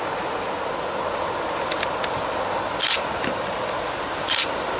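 Steady high-pitched insect buzzing from the grass, with a few short chirps about three and four and a half seconds in, over a faint low rumble from a diesel freight train still far off down the line.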